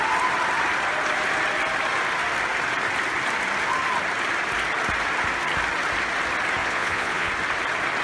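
Large theatre audience applauding steadily at a curtain call, many hands clapping together without let-up.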